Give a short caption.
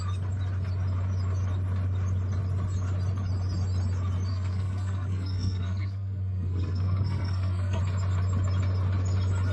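Heavy diesel engine of a Komatsu D51PX bulldozer running steadily under load.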